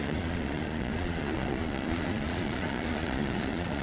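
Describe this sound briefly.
Freight train of open-top gondola cars rolling past: a steady rumble of steel wheels on rail with a rapid clickety-clack of wheels over the rail joints, and faint thin squealing tones above it.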